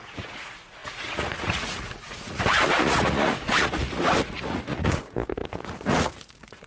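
Fabric rustling and swishing as a barber cape is shaken out and spread over the back of a barber chair: a run of quick swishes, loudest in the middle, dying away near the end.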